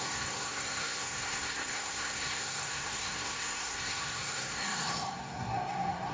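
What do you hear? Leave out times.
Haas EC-400PP horizontal machining center running through a pallet index and change.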